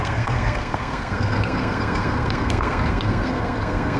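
Electric powerchair moving over tarmac: a steady low motor hum and tyre rumble. There is a sharp knock right at the start and another a little under three seconds in.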